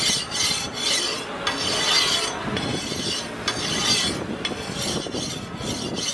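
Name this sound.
knife sharpening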